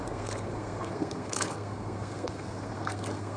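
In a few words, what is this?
footsteps in mud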